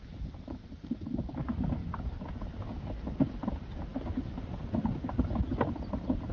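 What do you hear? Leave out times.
A flock of sheep moving through grass: many small irregular hoof clicks and rustles over a steady low rumble.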